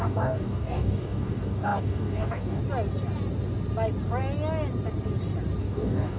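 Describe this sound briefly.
Airliner cabin noise in flight: a loud, steady low drone of engines and airflow, with a woman's voice speaking over it.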